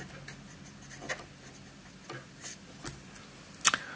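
Marker pen writing on paper: faint, scratchy strokes, with a sharper click near the end.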